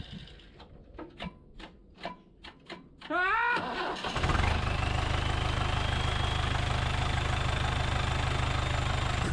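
Hydrema 912 dump truck's starter clicking in a quick series of clicks, then the diesel engine catches about three seconds in, revs up and settles into a steady idle. The clicking is still there with a brand-new starter fitted, so the old starter was not the fault.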